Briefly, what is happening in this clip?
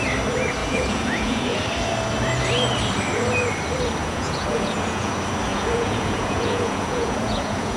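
Outdoor ambience.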